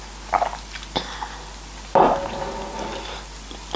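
Someone drinking from a mug: a few soft sips and swallows, with one louder sharp sound about two seconds in.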